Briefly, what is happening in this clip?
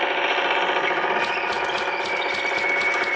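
Airsoft electric guns firing: a continuous mechanical rattle of rapid shots and gearbox clatter.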